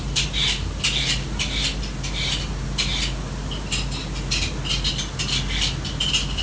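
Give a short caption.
Cucumber being peeled by hand.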